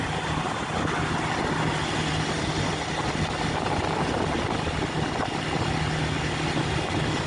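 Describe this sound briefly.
Motorcycle engine running at a steady cruise, heard close up from the rider's seat, over a haze of wind and road noise.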